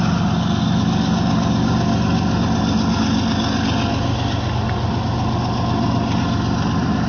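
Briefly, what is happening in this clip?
A diesel freight locomotive's engine drone, steady and slowly fading as the locomotive moves away down the track.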